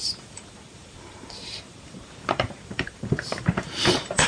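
Light clicks and clinks of a child's toy tea set, the teapot and cups knocking together as they are handled. The clinks come thick and fast in the second half, with the loudest one near the end.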